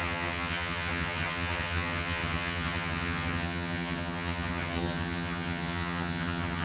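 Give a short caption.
Ornamental fountain jets splashing steadily into a stone-edged pond, an even rain-like hiss of falling spray.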